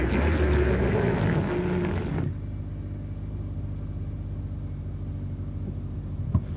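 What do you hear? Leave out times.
A small sedan's engine running in the cold.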